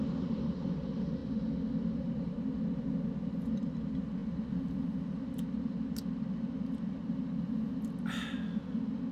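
Steady low rumble of a car heard from inside its cabin, with a few faint clicks midway.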